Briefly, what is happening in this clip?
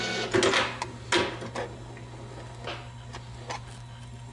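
Desktop inkjet printer starting a print job.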